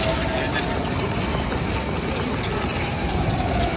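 Busy city-square ambience: a steady low rumble with a faint steady hum above it.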